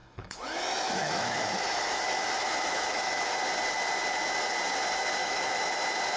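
Craft heat gun switched on with a click and blowing steadily with a high motor whine, drying watercolour paint.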